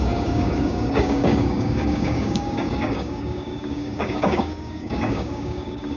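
N-gauge model of the Meitetsu 8800 series Panorama DX train running along the layout track, its motor whine and running noise fading as it moves away, with a few sharp clicks from the wheels on the track.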